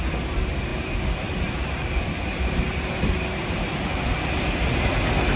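Steady aircraft machinery hum at a parked airliner's door: a low rumble with a thin, steady high whine, growing a little louder near the end.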